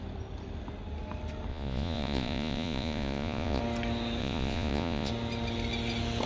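A motor or engine spins up about two seconds in and then runs at a steady pitch, over a low rumble.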